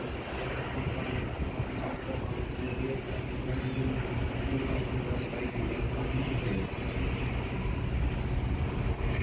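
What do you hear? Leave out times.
DB class 442 (Talent 2) electric multiple unit running along the station tracks, its wheels rumbling on the rails.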